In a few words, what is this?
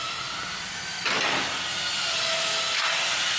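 bang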